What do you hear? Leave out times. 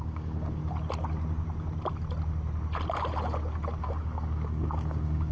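A boat's motor running steadily as a low drone.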